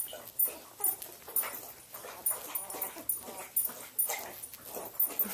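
Newborn Samoyed puppies, under two weeks old, whimpering and squeaking in many short, irregular cries.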